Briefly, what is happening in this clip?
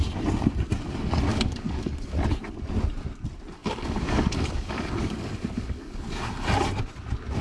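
Continuous scraping, rustling and bumping of a caver's body and clothing against rock while squeezing through a tight mine crawl, with heavy rubbing noise on the camera's microphone.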